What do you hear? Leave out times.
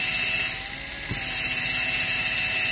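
Cordless drill running in a drill-guide stand, turning a core bit into a water-flooded plate.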